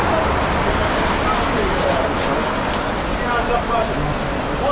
Hauptbahnhof, Frankfurt am Main, Deutschland - Street with voices
A recording in front of the station, voices in different languages are heard.